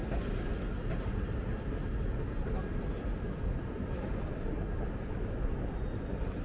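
Airport terminal hall ambience: a steady low rumble that does not change, with a faint murmur of voices.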